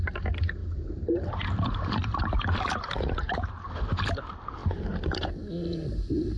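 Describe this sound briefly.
Rough seawater splashing and sloshing right at the microphone while swimming in strong waves, with irregular knocks and rumbles.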